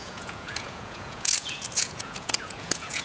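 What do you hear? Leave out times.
Dry bamboo being split and snapped into thin strips by hand.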